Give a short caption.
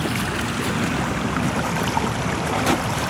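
Steady rush of a small stream running under snow and ice.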